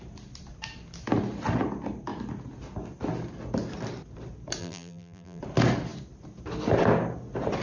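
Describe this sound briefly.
Cardboard parcel being opened by hand: packing tape peeled and torn, and the box's flaps and paper packing rustling and scraping, with a few sharp knocks.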